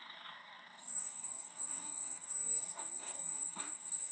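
Steam whistle on a 1920s German Bing toy steam engine, blowing one steady, high-pitched note for about three and a half seconds, starting about a second in.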